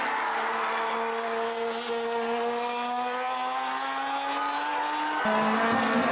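Racing car engines at high revs, pitch climbing slowly as the car accelerates, with tyre squeal as a car slides through a corner on the damp track. About five and a half seconds in, the sound cuts to another, slightly louder engine note.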